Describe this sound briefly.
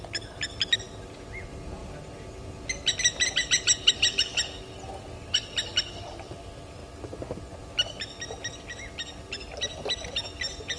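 Blacksmith lapwings calling.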